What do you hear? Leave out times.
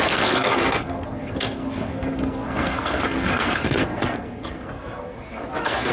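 Hot Wheels blister packs, plastic bubbles on cardboard cards, being rummaged through by hand and rustling and clacking against one another. A rustle comes first.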